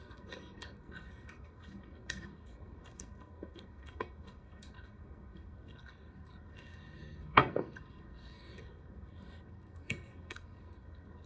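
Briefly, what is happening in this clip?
A person eating.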